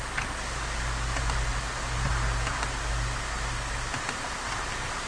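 A low steady hum that cuts off about four seconds in, with a few faint computer mouse clicks.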